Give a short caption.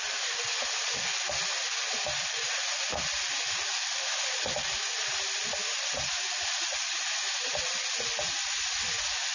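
Cauliflower rice and vegetables sizzling in a frying pan as they are stirred with a wooden spoon: a steady hiss with scattered light clicks of the spoon against the pan.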